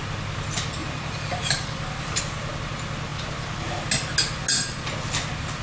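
Metal spoons clinking against ceramic mugs while stirring: scattered light clinks, with a few close together around four to five seconds in, the loudest about four and a half seconds in. A steady low hum runs underneath.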